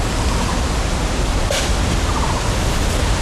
Nangang District, Taipei - Afternoon in the mountains
Afternoon in the mountains, Rode NT4+Zoom H4n
台北市 (Taipei City), 中華民國, 6 March 2012